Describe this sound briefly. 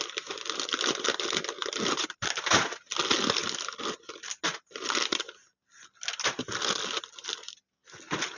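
Plastic snack packets crinkling and rustling as they are handled and shifted in a cardboard box, in irregular bursts with short silent gaps between.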